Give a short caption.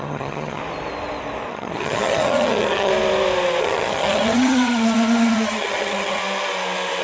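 FPV quadcopter's brushless motors and propellers, recorded on board.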